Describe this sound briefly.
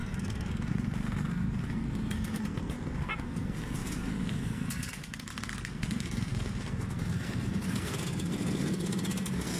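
A procession of classic and modern motor scooters riding past one after another, their small engines making a continuous mixed drone.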